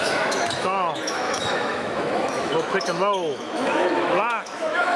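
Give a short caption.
Basketball dribbling on a hardwood gym floor, with sneakers squeaking now and then and the steady chatter of spectators echoing around the hall.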